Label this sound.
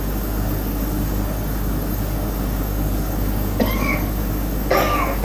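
cough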